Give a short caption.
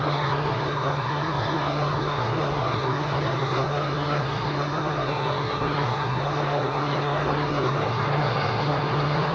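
Troy-Bilt 2800 PSI gas pressure washer, its 190cc OHV engine running steadily under load, with the hiss of the high-pressure water jet spraying against a garage door.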